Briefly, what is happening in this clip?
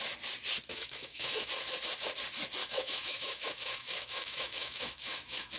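A rolled diamond-painting canvas with its plastic cover being handled and unrolled, rubbing and scraping against the tabletop in a quick run of short strokes.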